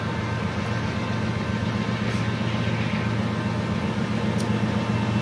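Diesel freight locomotives approaching from a distance: a low, steady engine drone that grows slowly louder.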